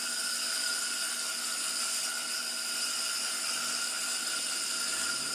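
Trompos Cometa King Turbo ball-bearing spinning top spinning on a palm: a steady whirring hum with constant high-pitched tones. A low rumble joins about five seconds in.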